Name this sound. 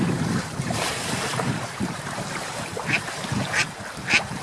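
duck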